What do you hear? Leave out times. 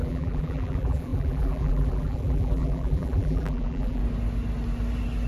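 Mercedes-Benz O500RS 1836 bus on the move, its rear-mounted straight-six diesel and the road giving a steady low rumble.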